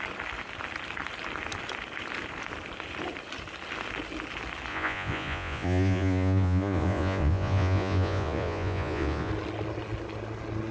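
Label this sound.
engine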